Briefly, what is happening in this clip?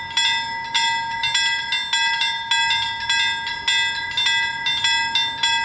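Level-crossing warning bells ringing continuously, rapid even strokes on a metallic bell, warning that a train is approaching the closed crossing.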